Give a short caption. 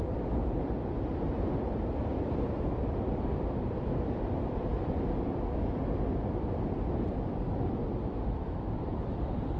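Steady rush of wind on a chest-mounted action camera and road traffic noise, heard from a bicycle riding along a busy road.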